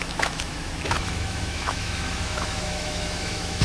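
A car engine running steadily with a low hum, with a few light clicks and a thump just before the sound cuts off near the end.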